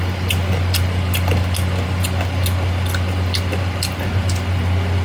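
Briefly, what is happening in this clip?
Scattered small sharp clicks, irregular and about a dozen in all, over a steady low hum.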